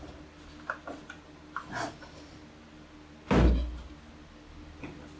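A plywood lid and the plastic snap latches of a plastic bucket being handled: a few light clicks and rubs, then one loud sharp snap with a low thump about three and a half seconds in as the lid is clamped down.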